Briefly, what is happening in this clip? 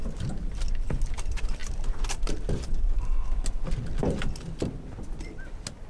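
Wind buffeting the microphone as a steady low rumble, with a series of short knocks and clatters from fish gear being handled on the boat deck.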